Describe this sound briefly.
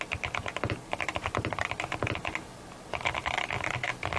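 Fast typing on a Neo 70 mechanical keyboard with Krytox Wandering Earth keycaps and Akko Dracula linear switches, giving a deeper, mixed key sound.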